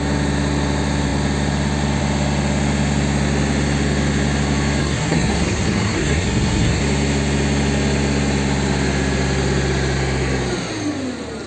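Crane engine running steadily at raised revs while holding a suspended weighbridge platform section, then its revs dropping away about ten and a half seconds in as the load is set down.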